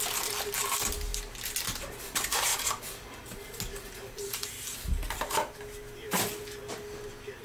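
Foil-wrapped trading card packs rustling and clicking as they are lifted out of a cardboard hobby box and set down in stacks on a table, with a couple of dull thuds as they land and a few sharper clicks.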